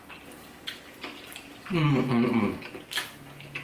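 A man eating: small clicks of a fork against a plate and mouth sounds, with a low hummed "mmm" about two seconds in and a sharp click shortly after.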